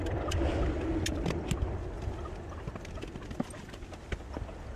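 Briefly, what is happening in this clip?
Scattered sharp knocks and taps of footsteps in flip-flops on a plywood subfloor, with the rattle of a tool belt, over a low steady hum.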